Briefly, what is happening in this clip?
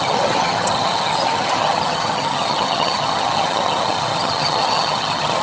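Evening outdoor ambience: a steady high-pitched insect chorus of crickets trilling, with scattered faint crackles from a wood campfire.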